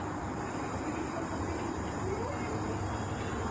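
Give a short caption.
Night chorus of crickets trilling steadily, over a low, even background rumble.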